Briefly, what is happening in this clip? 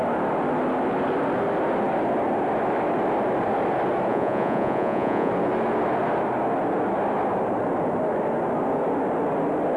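Several stock-car engines racing around a short oval at full throttle, their overlapping notes rising and falling as the cars accelerate and lift through the turns.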